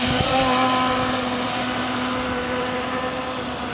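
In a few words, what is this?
RC boat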